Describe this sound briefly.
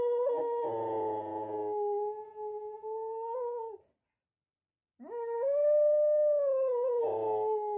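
Greyhound howling.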